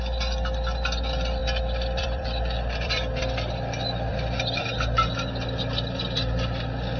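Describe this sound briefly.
Caterpillar 248B skid steer's diesel engine running steadily as the machine drives with a load of loose hay, with frequent metallic clinks and rattles over the engine drone.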